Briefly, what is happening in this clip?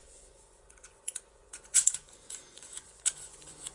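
Sharp irregular clicks and snaps of a DOM IX euro profile lock cylinder with a gear cam being worked by hand with its key: the key going in and turning, pins and cam clicking over.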